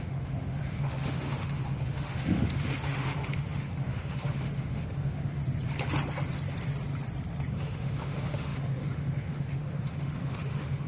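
Steady low drone of a boat engine, with wind and water noise and a brief bump about two and a half seconds in.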